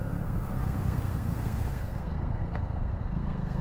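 Hero Splendor motorcycle's single-cylinder four-stroke engine running steadily under way, with wind noise over the microphone for the first two seconds or so.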